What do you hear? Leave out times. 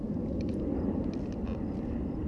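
Airshow aircraft flying past overhead.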